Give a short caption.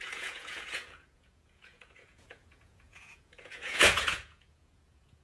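Plastic walking toy dinosaur rattling and clicking as its motor and gears drive it across a wooden floor.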